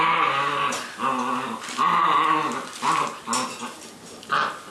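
Puppies growling in a string of short growls as they play-fight over a tug toy, dying away near the end.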